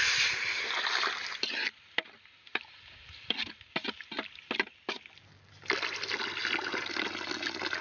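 Onion-tomato masala sizzling in a metal kadai as chilli and masala powders are stirred in. Then a steel ladle clinks and scrapes against the pan several times, and for the last few seconds water is poured into the gravy with a steady splashing trickle.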